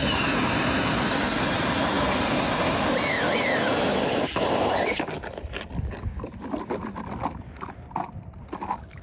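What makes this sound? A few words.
ice auger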